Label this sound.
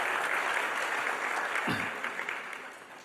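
applause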